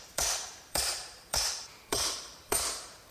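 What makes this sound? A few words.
axe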